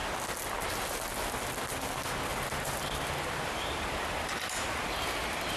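Scattered, irregular light clicks and crackles over a steady outdoor background hiss, with the loudest click about four and a half seconds in.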